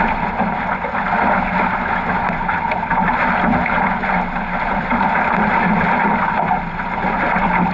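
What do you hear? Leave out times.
Water rushing and splashing along the hull of a 505 racing dinghy sailing fast through chop, mixed with wind buffeting the microphone: a steady rush of noise.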